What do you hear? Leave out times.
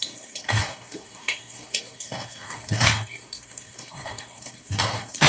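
Knife cutting into a tarap fruit on a thick wooden chopping board.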